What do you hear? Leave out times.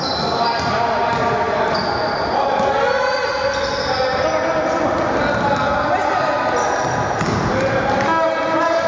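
Basketball bouncing on a wooden gym floor during live play, with irregular thuds, short sneaker squeaks and players' voices calling out, all echoing in a large hall.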